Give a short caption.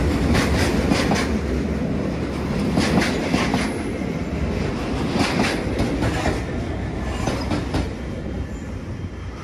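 Train running through a station.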